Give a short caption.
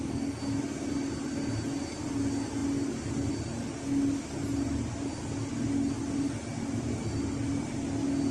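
Steady drone of a ship's engine-room machinery, with a low hum that swells and fades unevenly.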